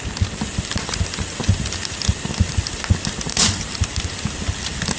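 Wood fire crackling: scattered sharp pops and snaps over a faint low rumble, the loudest pop about three seconds in.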